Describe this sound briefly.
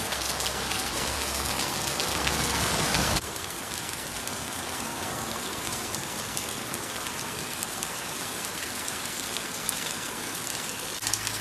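Steady rain, a dense patter of drops falling and dripping off a roof edge.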